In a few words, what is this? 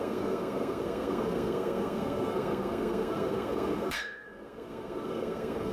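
hammer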